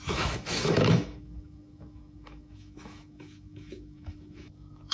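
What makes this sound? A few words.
cat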